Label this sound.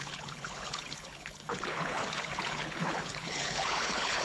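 water splashing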